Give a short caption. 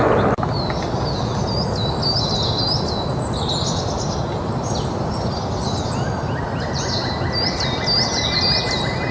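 Forest ambience.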